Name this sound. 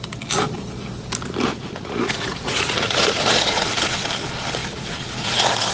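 paper napkin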